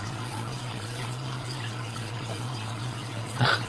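Turtle-tank filter running: a steady low hum with faint trickling water. A single brief sharp sound stands out near the end.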